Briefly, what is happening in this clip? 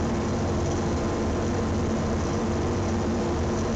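Volvo B7TL double-decker bus under way, heard from inside the passenger saloon: a steady drivetrain drone with a whine from its Voith automatic gearbox and the hoover-like rush of its engine cooling fan.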